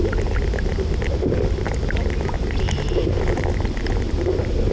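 A person chugging a bottle of beer in one go: faint, repeated gulping swallows.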